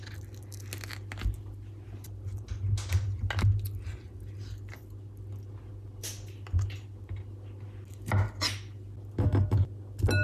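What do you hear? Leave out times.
Handling an avocado on a wooden cutting board: knife and spoon knocking and scraping.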